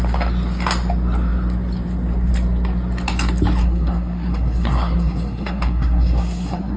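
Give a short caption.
Beagle eating dry kibble from a stainless-steel bowl: irregular crisp crunches and clicks of the pellets being bitten and picked from the bowl, over a steady low hum.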